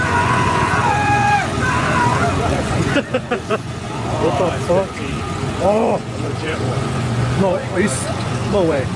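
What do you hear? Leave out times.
Cars and pickup trucks driving slowly past with their engines running, over the chatter of a crowd.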